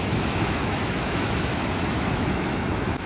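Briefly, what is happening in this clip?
Water rushing through the open spillway gates of a river barrage: a steady, dense rush of white water whose tone shifts slightly a few times.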